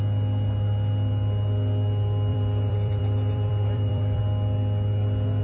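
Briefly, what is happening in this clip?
Cabin sound of a CRJ-900 taxiing, its rear-mounted GE CF34 turbofans at low power.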